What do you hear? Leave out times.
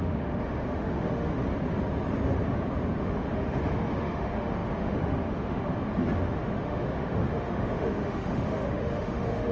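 Semboku Rapid Railway electric train running along the line, a steady noise heard from inside the front car.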